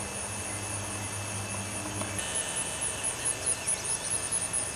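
Insects chirping in a high, evenly repeating pulse, with a low steady hum underneath that stops about two and a half seconds in.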